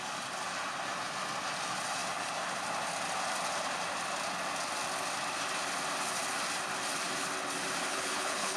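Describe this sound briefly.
Krone BiG X 1180 self-propelled forage harvester chopping maize, with a New Holland T7 tractor hauling the trailer alongside.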